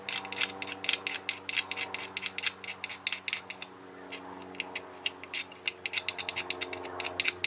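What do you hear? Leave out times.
Razor blade scraping paint off a metal ground point on the engine.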